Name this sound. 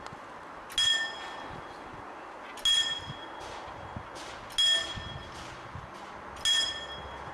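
crossing bell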